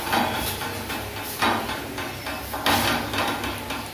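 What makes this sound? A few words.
cookware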